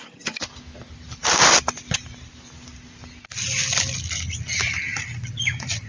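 Soil sliding off a spade into a woven flour sack, one short rushing pour about one and a half seconds in. After an abrupt change, a hand crumbles and stirs compost into the soil in the sack: soft rustling and crackling over a steady low hum.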